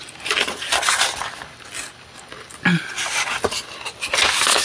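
Paper pages of a handmade journal rustling and being turned by hand, with soft scattered crackles and one sharper crackle about four seconds in.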